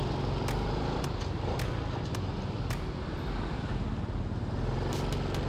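Motorcycle engine running steadily while the bike is ridden, with road and wind noise.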